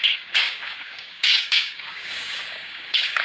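Irregular sharp clicks and knocks of hard objects being handled out of sight behind a store counter. They come in small clusters, the loudest pair about one and a half seconds in.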